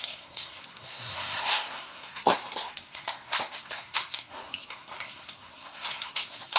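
Small plastic toys and their packaging being handled: irregular clicks, crackles and short rustles.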